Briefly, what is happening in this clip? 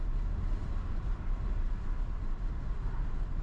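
Steady low rumble of a car's engine and tyres driving at road speed, heard from inside the car.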